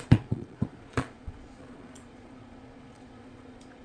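A handful of sharp clicks and taps in the first second and a half as a 9-volt battery and its snap-on connector clip are handled and clipped together, then only a faint steady hum.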